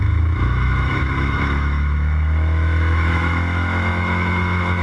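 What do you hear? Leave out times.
Yamaha Raptor 700 sport quads' single-cylinder engines with aftermarket intake and exhaust, running loud and revved in short bursts.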